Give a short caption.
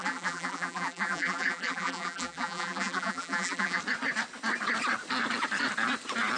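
A flock of farm poultry calling continuously, many short calls overlapping in a rapid chatter.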